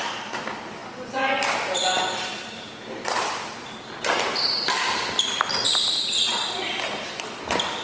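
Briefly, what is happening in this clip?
Badminton rally in a large echoing hall: repeated sharp racket strikes on the shuttlecock and players' footsteps on the wooden court, with people talking in the background.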